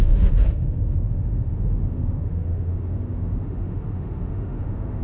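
Steady low rumble of road and engine noise inside a moving car's cabin, with a few brief rustling noises about half a second in.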